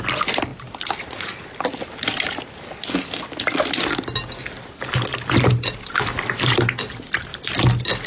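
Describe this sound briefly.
Hands squishing and pressing a soft slime in a glass bowl, giving a dense run of wet squelches and small crackling pops.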